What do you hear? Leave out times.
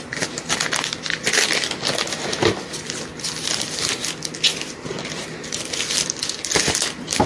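Paper and a clear plastic sleeve crinkling and rustling as sheets of paperwork are handled, in scattered short crackles.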